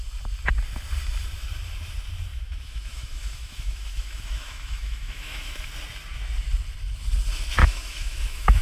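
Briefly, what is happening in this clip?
Wind rumbling over a GoPro's microphone while a snowboard slides down the piste, its edge scraping and hissing over the snow.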